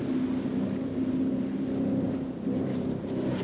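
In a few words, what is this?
motorboat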